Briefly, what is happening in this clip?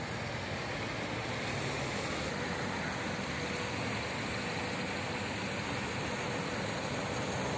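Street traffic with a city bus driving past close by.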